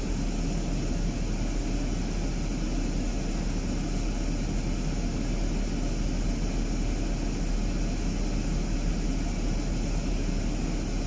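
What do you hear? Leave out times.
Car driving along, a steady low rumble of engine and road noise.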